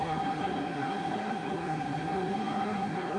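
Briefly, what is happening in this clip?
Monarch 10EE toolroom lathe running under power while facing an aluminium part: a steady machine whine with one strong tone over the spindle and drive noise.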